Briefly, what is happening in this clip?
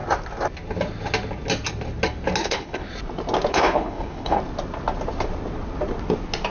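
Metal hand tools and parts clicking and clattering in irregular bursts of small sharp knocks.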